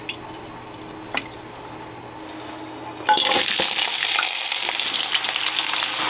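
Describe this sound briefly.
A few quiet clicks and knocks.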